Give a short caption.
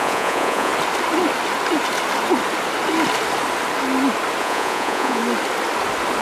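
Shallow, rocky stream running steadily, with hands splashing and groping among the submerged stones. A few brief voice-like sounds come over it.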